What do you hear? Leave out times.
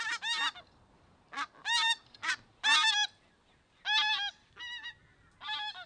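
Goose honking.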